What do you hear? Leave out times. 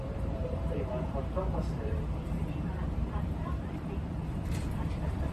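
Inside a moving city bus: a steady low rumble of the engine and road, with indistinct voices over it.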